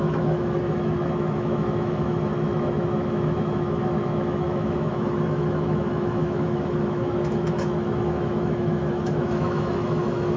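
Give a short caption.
Wood lathe running steadily with a constant motor hum.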